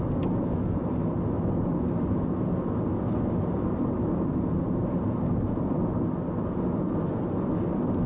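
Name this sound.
car interior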